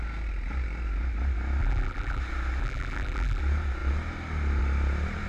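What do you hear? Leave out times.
Off-road motorcycle engine heard from the rider's own bike, running along a trail.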